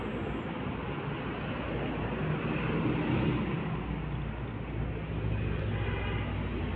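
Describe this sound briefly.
Busy road traffic: motorcycles and diesel trucks running past, with tyre noise and a steady low engine rumble.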